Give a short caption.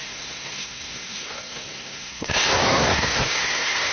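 CNC plasma torch cutting steel plate: a loud, steady hiss of the plasma arc.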